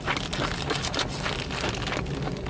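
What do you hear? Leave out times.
Close-miked chewing of a mouthful of sushi burrito: many short, irregular mouth clicks and crunches, over a steady low hum from the car.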